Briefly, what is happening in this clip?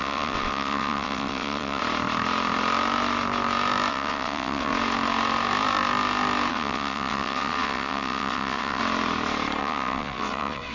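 ATV engine running hard under load on a muddy hill climb, a loud, steady drone whose pitch wavers slightly up and down.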